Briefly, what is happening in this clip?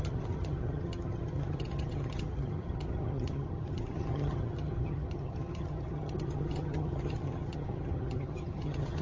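Iveco 370S.12.30 coach on the move, heard inside the passenger cabin: a steady deep diesel engine rumble with road noise, the engine note rising and falling a little.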